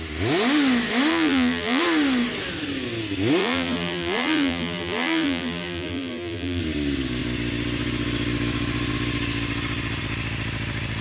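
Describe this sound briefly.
Suzuki Bandit 250's four-cylinder engine idling.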